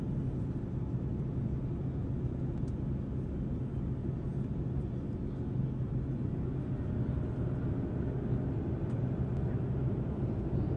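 Steady cabin noise of an Airbus A330-300 airliner in flight: a low engine and airflow roar with a steady hum underneath, heard from inside the passenger cabin.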